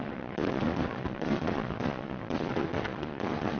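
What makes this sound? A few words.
fireworks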